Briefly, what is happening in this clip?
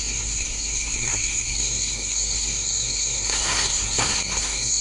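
Steady chorus of forest insects, several high unwavering buzzing tones at once.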